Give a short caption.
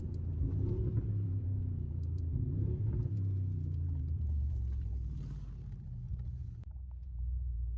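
Brabus G800's V8 with its Brabus exhaust, heard from inside the cabin.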